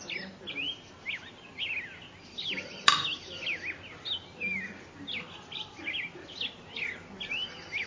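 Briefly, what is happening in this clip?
Many small birds chirping and twittering without pause, short quick chirps over a fainter high trill.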